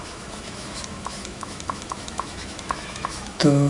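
Stylus writing on a tablet: small, irregular taps and scratches over a steady low hiss as handwriting is drawn.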